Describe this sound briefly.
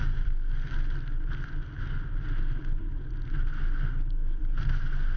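Ford F-150 pickup driving on snow-covered streets, heard from a camera mounted on its hood: a steady low rumble of engine and road noise, with occasional short knocks.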